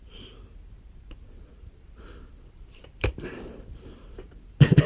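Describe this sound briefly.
Crosman Venom Dusk break-barrel nitro piston air rifle being cocked and readied.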